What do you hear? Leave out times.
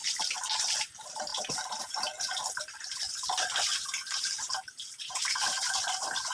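Tap water running while fish tank accessories are scrubbed with a brush under it, with scrubbing scratches and light clicks of the pieces being handled.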